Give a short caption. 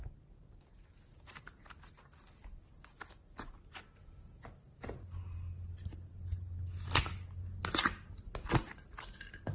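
Hands squeezing and kneading soft slime: sticky clicks and crackles as it is pressed and pulled apart, in several busy spells with quieter pauses between.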